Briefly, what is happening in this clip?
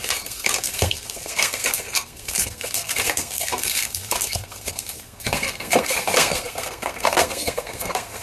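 Foil trading-card packs and their cardboard box being handled and set down on a table: scattered crinkles, taps and light knocks.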